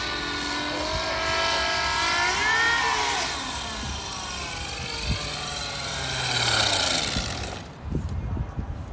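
Small fixed-wing drone's engine as it flies past low, twice, its note rising and falling in pitch with each pass. The engine sound cuts off suddenly about seven and a half seconds in, followed by a few knocks.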